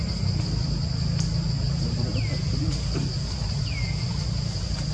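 Forest ambience: a steady high insect drone over a low rumble. A short falling call comes three times, about every second and a half.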